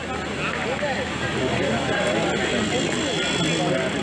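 Indistinct chatter of several overlapping voices, players and onlookers at a cricket match, with no single clear speaker.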